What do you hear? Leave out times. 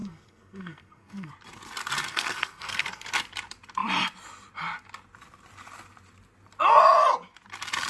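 A Paqui Haunted Ghost Pepper chip bag crinkling as it is handled, shaken and tipped up, in long crackly stretches.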